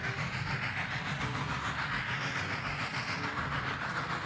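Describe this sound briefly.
Norfolk and Western J-class steam locomotive running under power: a steady, fast rhythm of exhaust chuffs over a loud hiss of steam.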